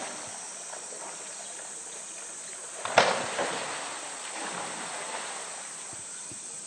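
Polar bear splashing in a pool. About two and a half seconds in, a sudden loud splash as it heaves up out of the water with a plastic float toy against the wall, then a smaller splash and water sloshing as it drops back in.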